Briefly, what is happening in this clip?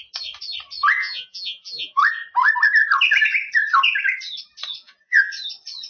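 White-rumped shama (murai batu) singing: bursts of varied whistled phrases and rapid chattering notes, broken by sharp clicks and short pauses.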